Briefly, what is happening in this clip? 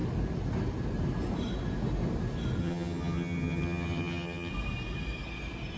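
New York City subway train on the BMT Brighton Line running through the station: a low rumble that slowly eases off.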